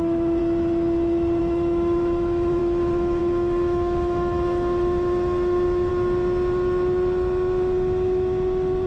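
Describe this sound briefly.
Kawasaki ZX-25R's inline-four engine at high revs, heard from the rider's seat at speed over wind noise.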